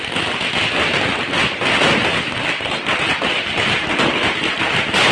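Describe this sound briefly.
Firecrackers bursting in rapid, unbroken succession, a dense crackle of sharp bangs that keeps going without a pause.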